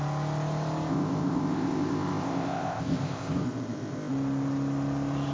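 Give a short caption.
Race-tuned BMW 2002's four-cylinder engine heard from inside the cabin, loud and revving under hard acceleration.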